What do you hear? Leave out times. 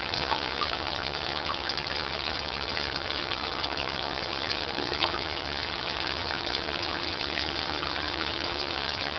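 Water trickling steadily as it spills from one concrete bowl of a cascading bowl fountain into the bowl below.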